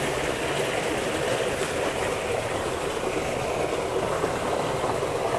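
Steady rush of fast water in a drainage ditch running high after heavy rain and flooding, pouring over rocks.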